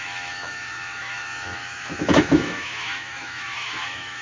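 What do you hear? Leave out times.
Cordless dog clipper running steadily as it shaves a standard poodle's coat along the shave line, raising the line at the front of the jacket.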